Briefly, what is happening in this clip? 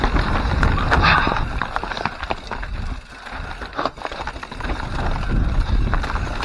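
Mountain bike rattling and clattering down a rocky trail, with sharp clacks as the wheels hit rocks and wind rumbling on the microphone.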